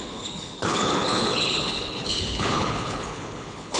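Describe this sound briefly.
A badminton rally.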